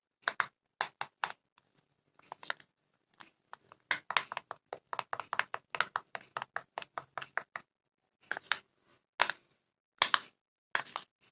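Metal spoon scraping and clinking against a ceramic bowl while stirring flour into oil to make a thick paste. Light, quick strokes about five a second through the middle, then a few separate, sharper clinks near the end.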